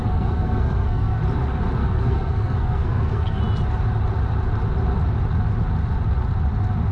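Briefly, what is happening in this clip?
Steady low wind rumble on a bicycle-mounted GoPro's microphone while riding.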